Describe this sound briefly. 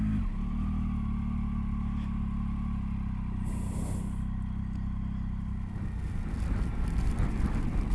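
Adventure motorcycle engine pulling along at road speed.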